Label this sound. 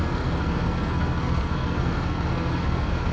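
motor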